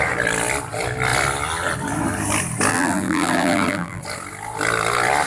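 Several motocross bikes revving hard as they climb a dirt track. Their engine pitch rises and drops again and again, and the sound fades near the end as the last bike pulls away.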